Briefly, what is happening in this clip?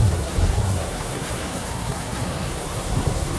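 Wind buffeting the microphone.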